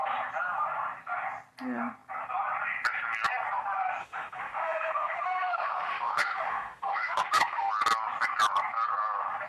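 Loud background voices and chatter in a jail, heard over an inmate phone line that makes them thin and narrow, with no clear words. A few sharp clicks come through in the second half.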